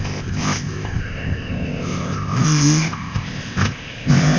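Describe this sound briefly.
Motocross dirt bike engines revving up and down as the bikes ride through the turns.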